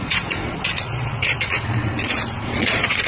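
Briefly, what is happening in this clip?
Irregular clicks, taps and short rustles of kitchen items being handled, some coming in quick runs, over a faint low hum.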